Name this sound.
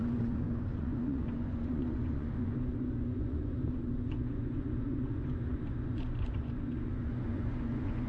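traffic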